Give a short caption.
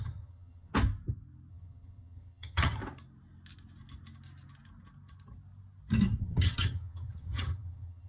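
Sharp metallic clicks and knocks from a Yamaha YZ250F cylinder head and its valve spring hardware being handled and knocked against the bench while the valve springs and retainers come out.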